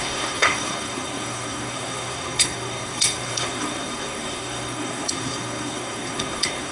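About six sharp, scattered metallic clicks and taps from fitting the ejector into the steel receiver of a 1953 Savage/Stevens 820B pump-action shotgun. The loudest click comes about halfway through, over a faint steady hum.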